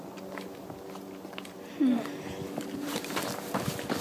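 Hiking footsteps scuffing and crunching on gritty sandstone during a descent, with a few sharper steps near the end over a faint steady hum.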